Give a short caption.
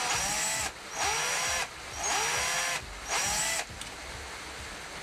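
Cordless drill boring into a damaged steel screw head on a motorcycle brake master cylinder reservoir cap.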